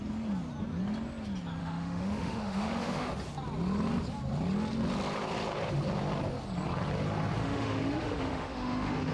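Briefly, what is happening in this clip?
Formula Offroad buggy engine revved hard, rising and falling again and again as the buggy fights for grip on a steep loose-dirt hillclimb, with its tyres spinning and skidding in the dirt.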